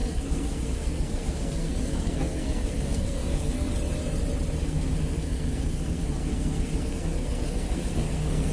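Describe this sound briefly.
Car engine idling while stopped at a traffic light, a steady low rumble.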